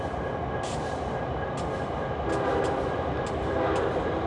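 Union Pacific diesel freight locomotive approaching with a double-stack train, its engine rumbling steadily, with sharp clicks from the wheels on the track every half second to a second.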